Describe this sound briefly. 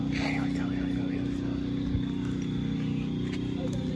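A steady low hum runs throughout, with faint voices and a few scattered clicks and knocks.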